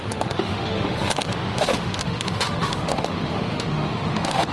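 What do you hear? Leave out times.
Steady running noise of a Mumbai suburban local train heard inside a packed compartment, with many sharp clicks and rustles as the phone is pushed and rubbed against passengers' clothing in the crush at the door.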